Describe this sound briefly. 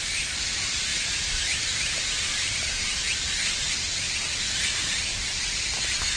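Outdoor ambience.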